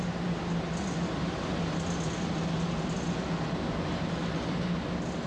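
Camera drone's propellers humming steadily at one low pitch over a constant rushing noise.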